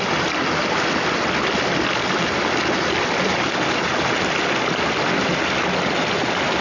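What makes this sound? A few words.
brook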